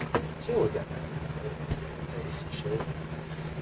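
A steady low hum throughout, with a few sharp clicks and knocks, one near the start and another about two seconds in, from handling close to the microphone, and a brief mumbled voice about a second in.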